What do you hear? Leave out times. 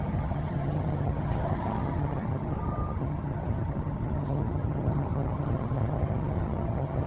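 Steady road traffic noise, a continuous low rumble of passing vehicles.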